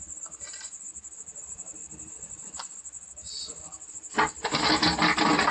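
A faint steady high whine over a quiet room, then about three-quarters of the way in a sudden loud spell of rustling, crackling and scraping as a ribbed plastic pipe or bottle is handled.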